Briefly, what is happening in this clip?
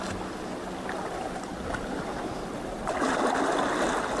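Kayak paddling on calm water: paddle blades dipping and dripping, with scattered sharp clicks and knocks.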